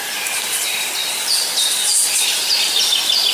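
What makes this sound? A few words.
bird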